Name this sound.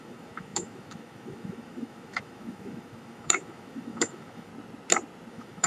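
computer mouse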